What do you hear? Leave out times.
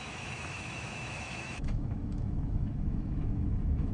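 Fuel hissing through a gas-pump nozzle into a jerry can.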